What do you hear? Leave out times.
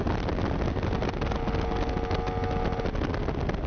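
Racing motorcycle engine accelerating hard through the gears.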